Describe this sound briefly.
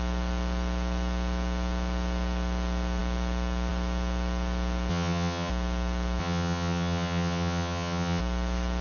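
Steady electrical hum with many overtones over a faint hiss, unchanging: the recording picked up no sound from the room.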